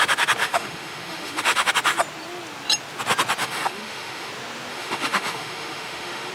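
Four short scratchy scraping strokes, each about half a second long of rapid fine rasping, spaced about one and a half seconds apart. A brief high chirp sounds between them, a little over two and a half seconds in.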